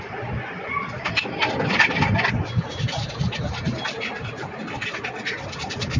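Quick light clicks and taps of metal on metal as a screwdriver works the rusted hook and shuttle-race parts of an old sewing machine. They start about a second in and keep coming, thick and irregular.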